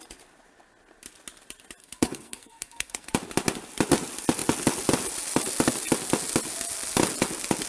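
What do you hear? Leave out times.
Aerial fireworks.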